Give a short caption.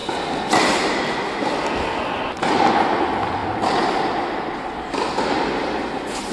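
Tennis balls bouncing on an indoor court and being struck by rackets.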